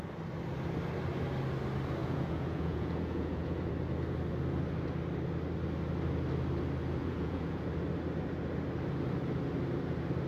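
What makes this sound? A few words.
ship engine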